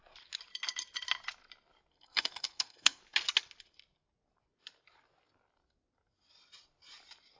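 Light metal gear clattering and clicking in two quick bursts, each about a second long, followed by a few faint ticks and scrapes.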